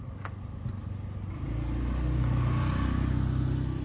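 A motor vehicle's engine runs and grows louder from about one and a half seconds in, peaking for a second or so before easing off slightly.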